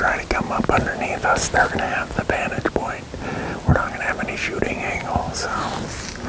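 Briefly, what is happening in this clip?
A man whispering in short phrases.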